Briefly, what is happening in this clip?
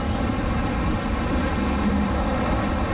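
Motorboat engine running steadily at speed, mixed with the rush of water.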